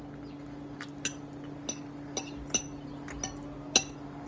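Metal fork clinking against a glass baking dish as food is cut and scooped: about six light, ringing clinks, the loudest near the end, over a steady low hum.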